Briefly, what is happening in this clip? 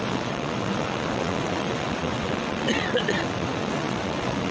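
Swollen, muddy river in full flood rushing past in a steady, continuous roar of churning water.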